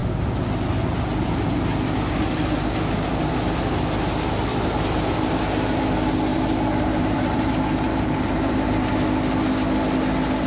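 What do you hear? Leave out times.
Massey Ferguson 375 tractor's four-cylinder diesel engine running steadily, driving a wheat thresher.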